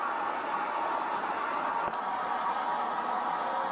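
Steady hiss of background noise, with a single sharp click a little past halfway.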